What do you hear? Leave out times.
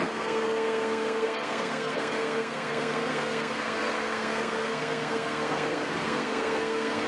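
CAT 336F long-front demolition excavator with its Cat C9.3 diesel engine running steadily, with a steady whine over the engine noise.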